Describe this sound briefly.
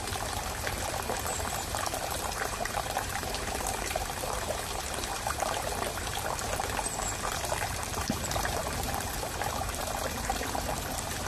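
Steady trickling, running-water sound, even and unbroken.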